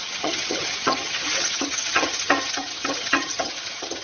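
Onions and tomatoes sizzling in hot oil in a non-stick frying pan while a spatula stirs them, its strokes scraping and knocking against the pan about three times a second. The sizzle and stirring fade out near the end.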